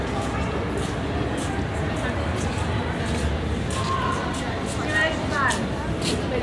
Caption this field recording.
Istanbul ambient soundscape on a Sunday afternoon at the Galata Tower plaza, binaural recording